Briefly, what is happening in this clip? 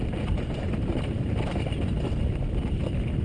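Mountain bike rolling down a dirt and gravel trail, heard from a camera on the bike or rider: a steady rumble of tyres over the ground with scattered rattling knocks from the bike over bumps.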